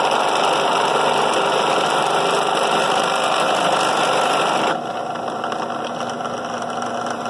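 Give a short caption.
Drill press running with its bit boring into a stainless steel dome.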